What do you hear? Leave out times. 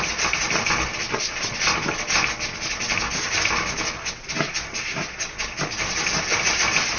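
A kitchen knife chopping leafy green herbs on a plastic cutting board: a steady run of quick, light knocks and scraping, with a few sharper taps.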